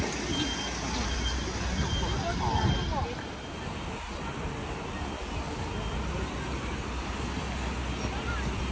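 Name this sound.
reversing alarm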